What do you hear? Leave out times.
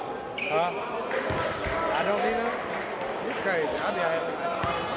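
A basketball game in a large gym: the ball bouncing on the hardwood court, with voices of players and spectators talking throughout.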